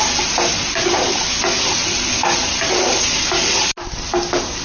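Vegetables sizzling in hot oil in a nonstick pan while being sautéed with a spatula, which scrapes and taps against the pan about twice a second. The sound cuts out for an instant just before the end, then the stirring and sizzling go on.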